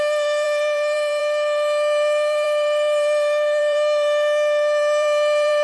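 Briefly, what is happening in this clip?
American Signal OM-120 tornado siren sounding its Alert signal: one steady, unbroken tone that holds its pitch, swelling slightly in loudness now and then.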